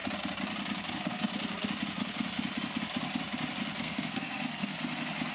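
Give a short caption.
Ducati Monster's L-twin engine through a Termignoni exhaust, idling steadily.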